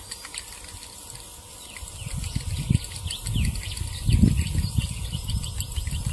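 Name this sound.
spray can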